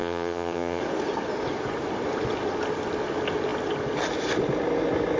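Steady rush of flowing river current under a steady low hum, with two sharp clicks a little past three and a half seconds in.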